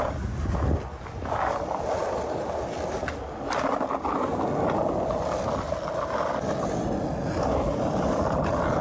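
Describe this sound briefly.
Skateboard wheels rolling on asphalt and concrete, with sharp clacks of the board hitting the ground.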